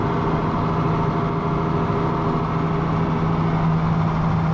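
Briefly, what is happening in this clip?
Ford TW30's turbocharged six-cylinder diesel engine running steadily under load as the tractor pulls a plough, heard from inside the cab.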